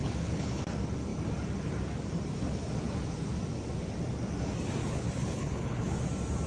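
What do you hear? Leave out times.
Steady, loud machinery noise with a few faint clicks.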